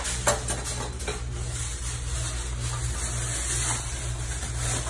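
A steady low hum with a few light clicks and rustles scattered through it.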